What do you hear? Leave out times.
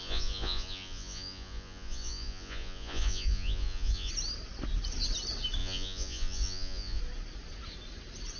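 Several songbirds singing: a steady run of short, high chirps and trills, faint overall, over a low rumble that swells a few times.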